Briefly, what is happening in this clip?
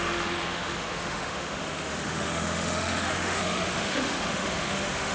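Scania R580's V8 diesel engine running as the tractor unit slowly hauls a heavy, roughly 60-tonne bulldozer on a lowboy trailer, mixed with passing road traffic and motorbikes.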